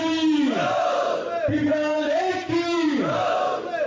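Crowd of men in a hall chanting slogans in unison: a run of about five long shouted calls, each held on one pitch and falling away at its end.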